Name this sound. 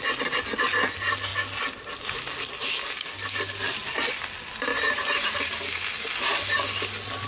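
frying food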